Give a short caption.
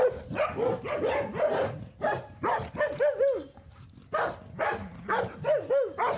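Akitas and Rottweilers barking at each other across a fence in loud, rapid volleys with short lulls between them: boisterous fence play rather than a fight, as the owner sees it.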